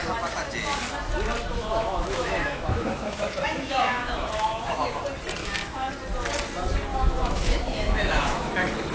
On the streets of hamlet, Dialogue between people who live in a small village, Traffic Sound, Zoom H6
Changhua County, Taiwan, January 2014